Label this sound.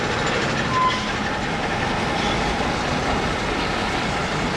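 truck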